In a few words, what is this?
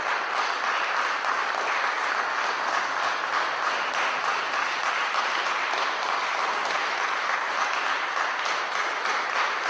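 applause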